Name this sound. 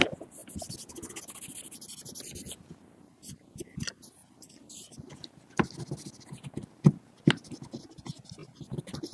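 cotton swab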